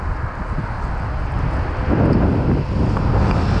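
Strong wind buffeting the microphone over the steady rush of water pouring across a concrete spillway, with a heavier gust about halfway through.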